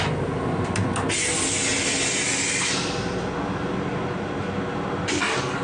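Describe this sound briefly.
Steady running noise of an M7 railcar heard inside its small restroom.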